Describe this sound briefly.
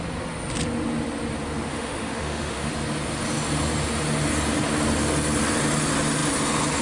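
Cross Country Class 170 Turbostar diesel multiple unit passing at low speed.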